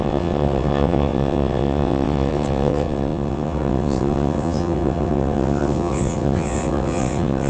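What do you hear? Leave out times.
Glacier Express electric train running, heard from on board: steady rolling noise of wheels on rail with a held low hum.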